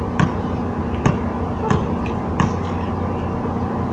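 Basketball being dribbled on a concrete court: four sharp bounces, two-thirds to nearly one second apart, stopping about two and a half seconds in.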